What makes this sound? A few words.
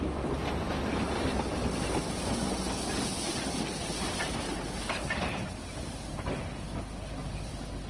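diesel locomotive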